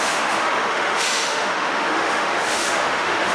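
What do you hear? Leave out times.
A train rolling past: a steady, loud noise of wheels on rail with a low hum under it and a few short hisses.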